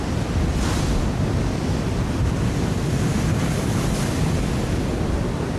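Sea waves washing against a rocky cliff shore over a steady low rumble of surf, with wind on the microphone. A short hiss of water comes about a second in, and a longer wash swells from about three to four seconds in.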